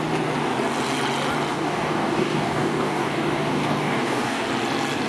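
Several combine harvester engines running together at a steady pitch, a continuous engine drone with no distinct crash.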